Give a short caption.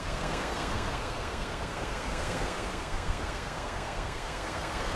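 Small ocean waves breaking and washing up a sandy shore.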